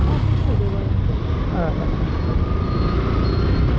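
Motorcycle riding through city traffic: a steady low rumble of engine and road noise.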